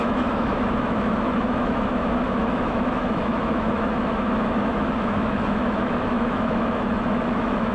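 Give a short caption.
Sapporo subway train on rubber tyres running through a tunnel, heard from inside the car as a loud, steady rumble with a constant drone.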